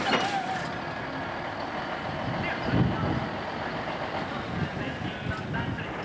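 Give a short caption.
Diesel engine of a heavy articulated truck running as it is manoeuvred, with voices in the background.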